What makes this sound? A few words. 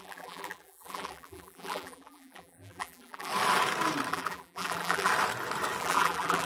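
toy motor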